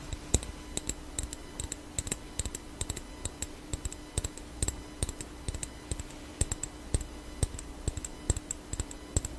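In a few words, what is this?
fingernail tapping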